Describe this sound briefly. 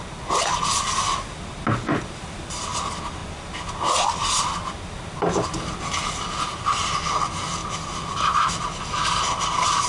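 Plastic parts of a KitchenAid shave ice attachment being handled: a handful of light clicks and knocks.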